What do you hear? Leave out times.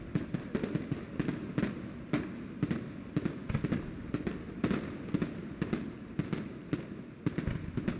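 Fireworks display.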